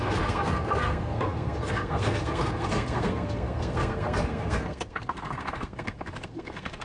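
Kitchen knife chopping vegetables on a wooden cutting board: a run of short knocks that come quicker and closer together in the last few seconds.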